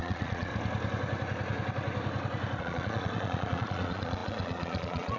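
Single-cylinder diesel engine of a walking power tiller running as the machine pulls through paddy-field mud, with an even beat. The beats quicken at the start and slow again near the end.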